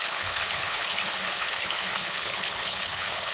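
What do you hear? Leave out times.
Marinated chicken pieces deep-frying in hot oil in a kadai: a steady, dense sizzle and crackle of bubbling oil that starts abruptly a moment in. The chicken has just gone into the hot oil, so the frying is vigorous.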